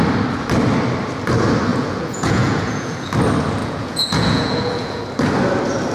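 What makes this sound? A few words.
basketball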